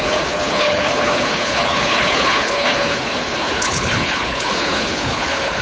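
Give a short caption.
Boeing 787 Dreamliner's GE turbofan engines at climb power as it flies past and away: a loud, steady jet roar with a whine that slowly drifts down in pitch.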